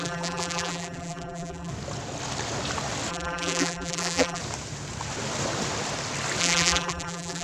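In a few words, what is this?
ocean waves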